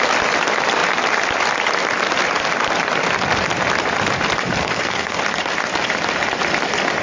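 Crowd applauding, a steady patter of many hands clapping that eases a little near the end.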